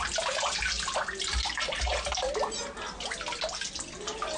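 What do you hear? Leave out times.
Water pouring off a papermaking sieve just lifted out of a vat of wood-fibre pulp.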